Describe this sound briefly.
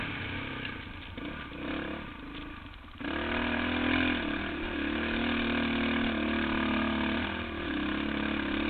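Dirt bike engine under way, revving up and easing off over and over as the rider works the throttle along the trail.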